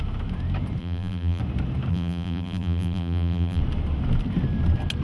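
Car driving slowly, a steady low engine and road rumble heard from inside the cabin, with scattered light clicks.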